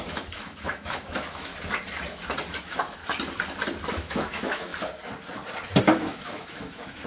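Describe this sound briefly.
Pigs eating wet slop from a concrete trough: a continuous feeding noise, with a few sharp knocks along the way.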